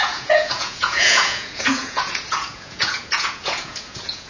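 A beagle scuffling and bucking about: a run of short scrapes and clicks, with a breathy burst a little over a second in.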